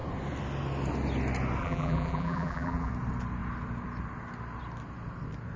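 A car driving past on the adjacent road: tyre and engine noise swells to a peak about a second in, then fades away over the next few seconds.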